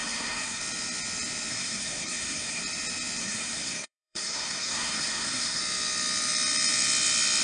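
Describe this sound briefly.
A submersible ultrasonic transducer box running in a plastic tub of water, along with a small DC motor and pump beside it.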